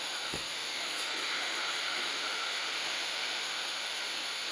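Sea surf washing and breaking against the rocks, a steady hiss of water.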